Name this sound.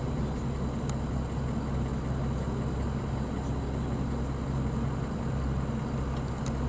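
engine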